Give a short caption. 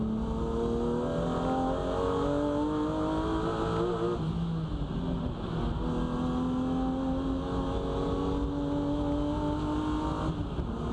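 BMW M3 racing car's engine at full race pace, heard from inside the cabin.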